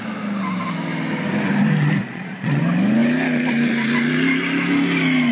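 Vintage straight-eight racing car engine accelerating hard, its revs climbing. The note drops briefly about two seconds in, then climbs again and holds high.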